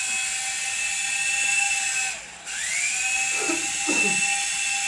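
Toy radio-controlled helicopter's electric motor and rotor whining while it sits on the ground. About two seconds in the motor cuts out briefly, then spins back up with a rising whine and holds steady.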